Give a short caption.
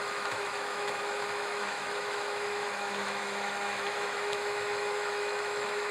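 Hand-held immersion blender running at a steady pitch in a stainless steel pot, blending an oat mixture into oat milk.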